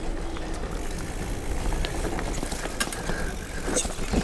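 Mountain bike rolling fast over a dirt and root singletrack: a steady rushing noise of tyres and moving air, with the bike's frame and drivetrain giving sharp rattles and knocks over bumps.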